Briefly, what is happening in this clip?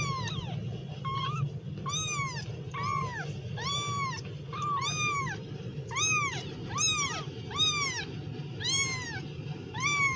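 Very young kittens mewing over and over.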